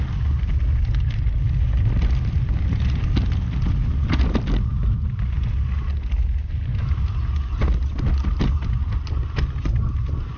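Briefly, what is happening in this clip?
Heavy wind and trail rumble on a camera riding a mountain bike down a dirt singletrack. Frequent rattles and knocks come from the bike jolting over bumps.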